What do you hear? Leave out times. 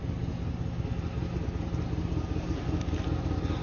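A vehicle engine idling steadily.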